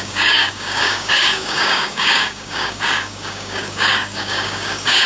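Heavy, rapid breathing, about two ragged breaths a second, over a steady low hum.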